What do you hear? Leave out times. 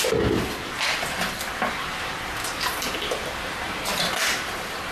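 Kitchen clatter from handling dishes, containers and utensils: scattered knocks and clinks, a few of them ringing briefly.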